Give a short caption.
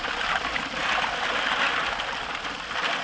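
Tap water gushing into a metal basin, with hands swishing and rubbing snails in the water.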